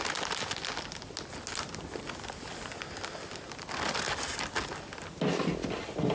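Thin clear plastic bag crinkling irregularly as it is handled around a damp mud ball, the crackles densest in the first half.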